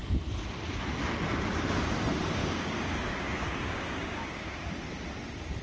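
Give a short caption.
Ocean surf breaking and washing up the beach, a steady rushing wash of water.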